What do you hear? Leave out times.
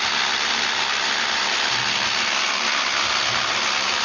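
Power drill running steadily: a loud, even hiss that cuts in and cuts off abruptly.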